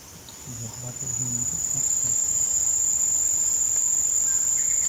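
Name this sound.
insect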